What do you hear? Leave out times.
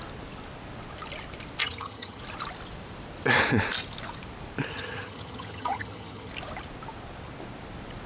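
Water trickling and lapping at the edge of a wet rock shore.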